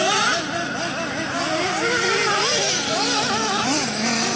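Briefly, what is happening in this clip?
Several radio-controlled off-road cars racing, their small motors revving up and down in many overlapping rising and falling whines.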